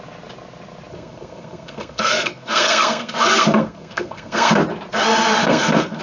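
Cordless drill driving screws into 3/4 inch plywood, run in several short trigger bursts whose motor pitch rises and falls, starting about two seconds in, with a longer steady run near the end.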